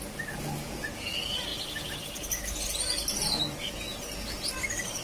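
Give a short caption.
Gouldian finch singing.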